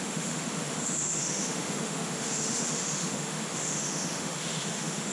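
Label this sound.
bird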